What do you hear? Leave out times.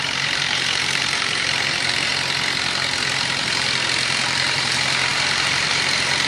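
A Minneapolis-Moline tractor engine runs steadily under load while pulling a tractor-pull sled, growing gradually louder.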